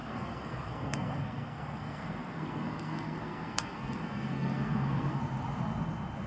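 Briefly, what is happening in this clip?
Bonfire crackling.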